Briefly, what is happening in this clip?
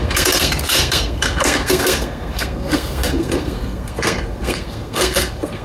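Irregular light metal clicks and taps, some in quick clusters, from the duck head being fitted onto the bar of a Rabaconda motorcycle tire changer at the top of the wheel.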